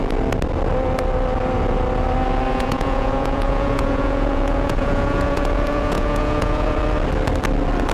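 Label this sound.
motorcycle engine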